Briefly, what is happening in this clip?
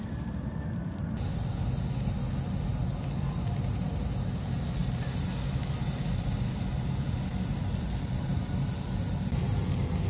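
Beef sizzling on a hot cast-iron barbecue grill plate.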